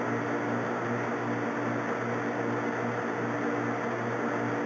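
Metal lathe running steadily while a chamber reamer is fed into a rifle barrel to cut the chamber. It makes a constant motor hum with a low tone that pulses about twice a second.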